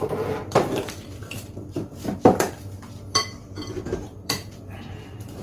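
Metal fork mashing soft boiled potatoes in a glass bowl, clinking and scraping against the glass in irregular strokes.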